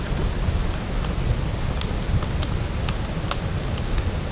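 Wood campfire burning and crackling, with scattered sharp pops at irregular intervals over a low steady rumble.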